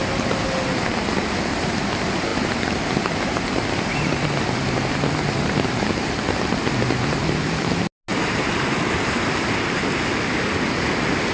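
Steady rush of whitewater rapids on a rain-swollen river. The sound drops out for a split second about seven and a half seconds in.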